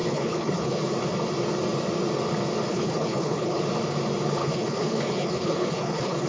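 Steady mechanical hum and hiss of room background noise, with a couple of faint ticks.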